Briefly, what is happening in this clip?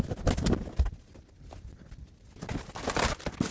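Unboxing noises from a large cardboard box and its polystyrene foam packing: irregular sharp knocks, scrapes and rustles as the box is opened and the foam inserts are lifted out.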